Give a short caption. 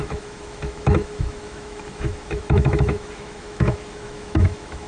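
Computer keyboard keys tapped in short irregular clusters while numbers are typed in, with a faint steady hum underneath.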